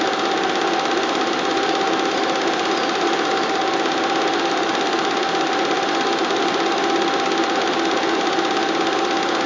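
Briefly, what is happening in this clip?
Film projector running: a steady mechanical whirr with a thin, unchanging whine, unaffected by what the film shows.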